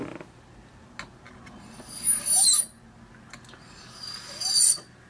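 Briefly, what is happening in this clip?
Impressioning file scraping across a key blank in slow, soft, even strokes: three in turn.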